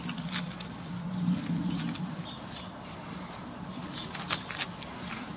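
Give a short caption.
A cat chewing and tugging at plant leaves: scattered crisp bites and leaf rustling close to the microphone, with a few louder clusters, over a steady low hum.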